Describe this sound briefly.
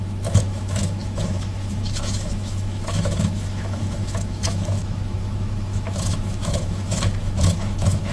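Boiled eggs being grated on a stainless steel box grater into a plastic bowl: faint, irregular scraping strokes.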